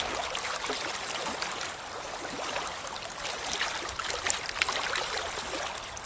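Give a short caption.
Running water with a steady trickling, bubbling sound and many small irregular pops, like a stream.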